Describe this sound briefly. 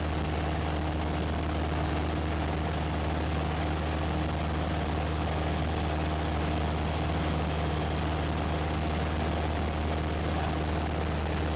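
Steady drone of a light aircraft's piston engine and propeller heard aboard in flight.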